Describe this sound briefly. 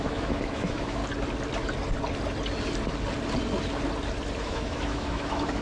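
Small canal boat's motor running at a steady hum.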